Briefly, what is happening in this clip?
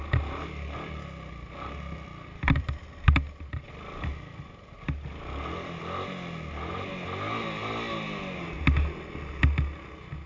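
Honda ATC200 three-wheeler's single-cylinder four-stroke engine, heard from a camera mounted on the machine, revving up and easing off again and again while riding across rough grass. Sharp knocks and low thumps from bumps jolting the mount come through the engine noise.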